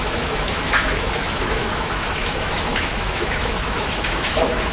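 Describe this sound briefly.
Steady rain falling on a puddle of standing water and leafy garden plants: an even patter with scattered sharper drop hits.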